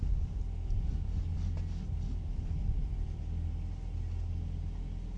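Steady low rumble of a running motor, with a few faint clicks.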